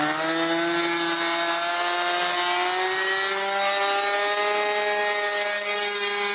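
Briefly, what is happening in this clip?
Methanol-fuelled glow engine of an RC model airplane, held nose-up, revving up to a steady high-pitched full-throttle run.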